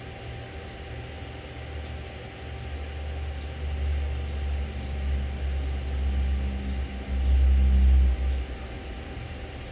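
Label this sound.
rumble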